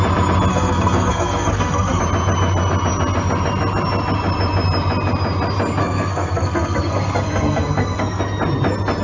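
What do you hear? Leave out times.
Front-loading washing machine running with water and suds in the drum: a steady motor whine with a low hum.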